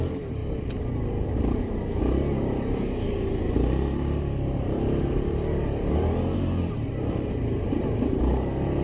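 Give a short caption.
Off-road vehicle engine running loud and revving up and down continuously.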